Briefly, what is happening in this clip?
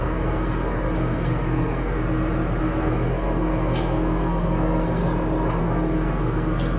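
Steady hum of a ship's engine-room machinery, made up of several steady low tones.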